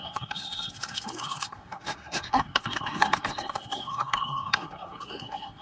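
Metal pick scraping and prying along the plastic microwave control panel, in irregular scratches and clicks, as the old membrane keypad's residue is worked off to fit a new keypad.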